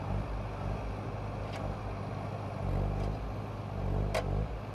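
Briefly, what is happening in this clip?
Timbear mini forwarder's diesel engine running steadily.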